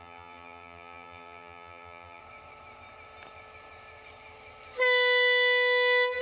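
Diesel-electric locomotive (CRRC Qishuyan-built Thai Railway 5204) idling with a low steady rumble. About four and a half seconds in, its horn gives one loud blast of about a second and a half on a single note, then a short toot that echoes away, as it signals before pulling out.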